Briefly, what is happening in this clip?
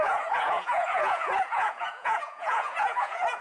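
A pack of leashed boar-hunting dogs barking and yelping all together without a break, many dogs overlapping.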